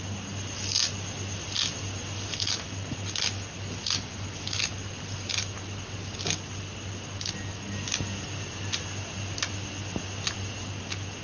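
Spring onions being cut by hand over a glass plate: a crisp cutting click roughly every three-quarters of a second, fainter toward the end.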